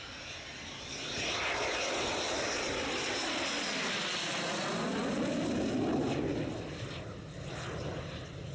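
BAe Hawk T.1A's Rolls-Royce Turbomeca Adour turbofan passing low on landing approach with gear down. The jet rush swells about a second in, holds, then fades near the end, with the sweeping, phasing tone of a low pass.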